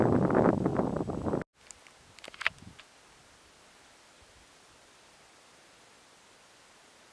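Wind buffeting a handheld camera's microphone, a loud, rough rustle that stops abruptly about one and a half seconds in. After that there is only a faint steady hiss, with a couple of soft knocks a second later.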